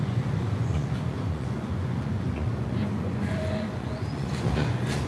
Gillette Building, Reading, Reading, Reading, UK - Loading rubble and bits of old building into a lorry
This recording was made sitting a small distance from the closed-off site wherein the old pink Gillette factory building is currently being demolished. You can hear the busy traffic on the Basingstoke Road, the dry leaves scuttling over the tarmac, and the huge lorry and machinery within the building site moving around. The big bangs are the sounds of large pieces of the building going into the truck to be taken for recycling or landfill. The lorry reverses towards the end of the recording. The levels are very low because the sounds of destruction were super loud. Every time bits of wall were dropped into the skip, the ground shook.
10 June 2015